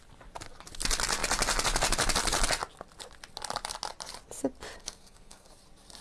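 A plastic instant-ramen seasoning sachet shaken hard for about two seconds, a fast loud crackling rattle, followed by softer crinkling as the sachet is torn open and the powder is poured out.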